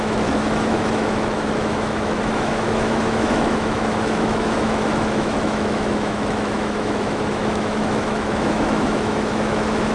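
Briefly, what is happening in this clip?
Electric motor and propeller of a Multiplex FunCub RC plane in flight, heard from its onboard camera.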